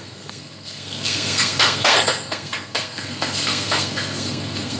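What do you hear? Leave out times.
Hand-made roti dough being slapped and patted between the palms and pressed on a cloth pad onto the tandoor wall: a series of sharp slaps and thumps, five of them much louder, with small clicks between, over a steady background hum.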